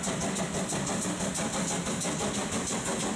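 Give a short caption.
Steam locomotive working under power.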